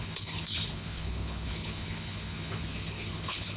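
Metal wire clothes hangers clinking against each other and the metal rail as fabric on them is pushed along: a few scattered clinks, the loudest about half a second in and another near the end.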